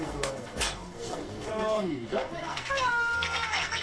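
A small dog whining in high, wavering cries that glide up and down, one held longer before falling away near the end, mixed with a woman's voice.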